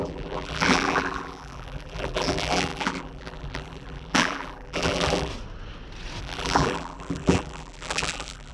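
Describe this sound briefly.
Thin sheet-metal scraps clattering and scraping as they are pulled out and shifted by hand among dumpster debris.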